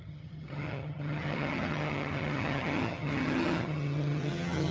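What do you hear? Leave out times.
2006 Honda CRF250R dirt bike's single-cylinder four-stroke engine being ridden on a woodland trail, revving up and easing off in short repeated bursts.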